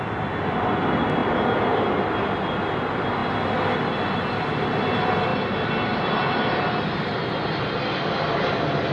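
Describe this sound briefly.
Twin GE90 turbofans of a Boeing 777-300ER on landing approach with gear down, passing low overhead: a steady jet roar with whining tones that slowly fall in pitch as it goes over and away.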